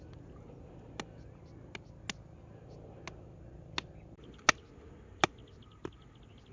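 Sharp, irregular taps of hard green mangoes set down on a rock, about eight in all, the loudest about four and a half seconds in. From about the middle, a cricket chirps faintly in quick, even pulses.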